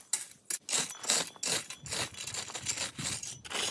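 Rake dragged through loose gravel, with repeated uneven scraping strokes and the stones crunching and rattling.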